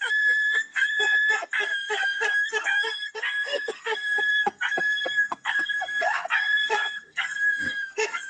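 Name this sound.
dog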